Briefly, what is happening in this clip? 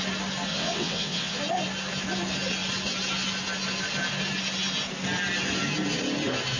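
Electric angle grinder running steadily, its green disc grinding the steel reel blades of a manual reel lawn mower to sharpen them: a harsh metal-grinding hiss over the motor's steady hum, breaking off briefly a few times as the disc lifts from the blade.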